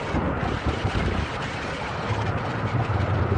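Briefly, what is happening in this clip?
Paramotor engine and propeller running steadily in flight, mixed with loud wind noise on the microphone that buffets unevenly in the low end.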